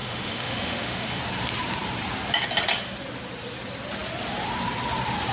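Steady sizzling hiss of pork belly cooking on a grill, with a siren slowly wailing up and down behind it. A brief clatter about two and a half seconds in.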